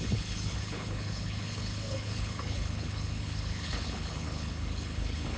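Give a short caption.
0-8-0T steam tank locomotive passing close by hauling coaches, with a strong hiss of steam.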